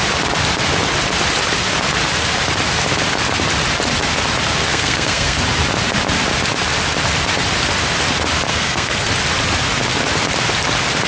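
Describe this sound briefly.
Heavy rain falling on grass and trees: a steady hiss full of single drop hits.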